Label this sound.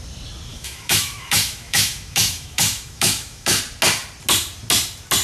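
wood chopping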